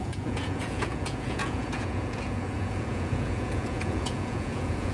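Metal spatula scraping and clinking against a steel wok as greens are stir-fried and sizzle, with a few sharp clinks, most in the first two seconds and one about four seconds in. Under it runs a steady low rumble.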